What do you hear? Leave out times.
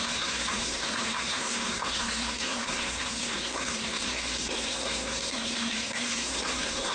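Pieces of red snapper frying in hot oil in a wok: a steady sizzle full of small pops and crackles, with a faint steady hum underneath.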